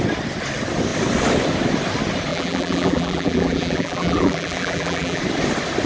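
Wind buffeting the microphone over the steady wash of surf and choppy sea.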